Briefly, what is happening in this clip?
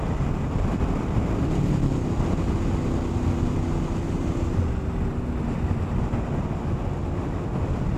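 Honda VFR800 Interceptor's V4 engine running under way, mixed with wind rush on the helmet mic.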